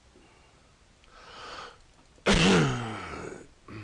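A person sneezes: a breath drawn in, then a sudden loud sneeze about two and a half seconds in, with a voiced tail that falls in pitch and dies away within about a second.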